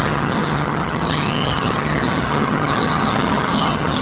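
Small birds chirping again and again over a steady outdoor background hiss.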